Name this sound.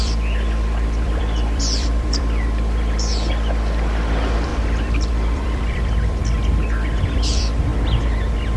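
birds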